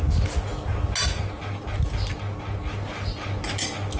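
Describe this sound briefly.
Metal spoon clinking and scraping against a ceramic plate of rice: a string of sharp clinks.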